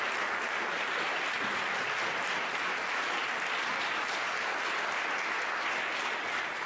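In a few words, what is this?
audience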